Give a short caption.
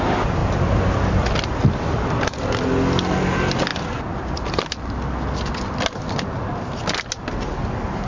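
Plastic fruit cups with domed lids clicking and clattering against each other as they are handled and packed into a chest freezer, in many sharp, irregular knocks over a steady low traffic rumble.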